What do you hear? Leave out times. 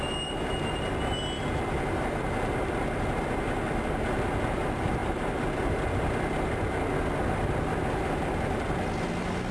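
Freight cars rolling slowly past, with steel wheels clattering over the rail joints.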